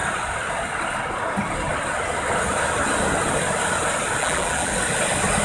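Car driving at highway speed, heard from inside the cabin: steady engine and road noise, with one light thump under one and a half seconds in.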